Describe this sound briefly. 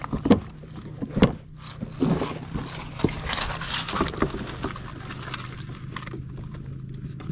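Snowmobile's plastic side panel being pulled loose and swung open, with sharp plastic knocks and clatter, and footsteps shifting on wet river gravel, over a steady low hum.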